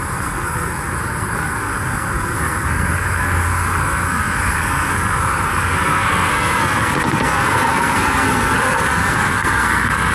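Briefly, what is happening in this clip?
Diesel engine of a GE Evolution Series (GEVO) freight locomotive running as the train approaches.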